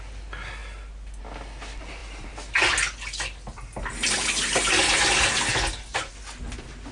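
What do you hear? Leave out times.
A few light knocks from handling at the pan.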